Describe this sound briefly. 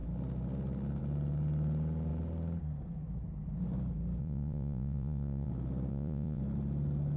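MG TD's 1.3-litre XPAG four-cylinder engine driving along, heard from the open cockpit. The engine note climbs and drops back several times.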